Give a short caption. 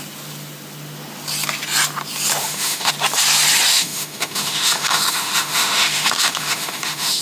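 Paper pages of a handmade altered-book journal being turned and handled: repeated rustling swishes, with a few sharp taps and clicks in between.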